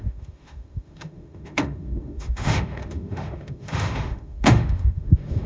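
A series of short rustling swishes with scattered clicks and knocks, one sharp knock about five seconds in.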